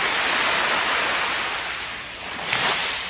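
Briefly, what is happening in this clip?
Shallow ocean surf washing up over sand.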